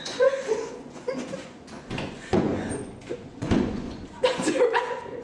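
A wooden interior door being shut and bumped: several dull thumps and knocks, with short bits of voice between them.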